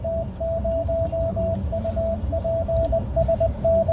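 Morse code coming over an amateur two-way radio: a single mid-pitched beep keyed on and off in quick dots and dashes.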